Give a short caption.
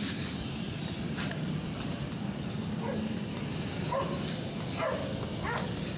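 Steady low wind rumble on the microphone.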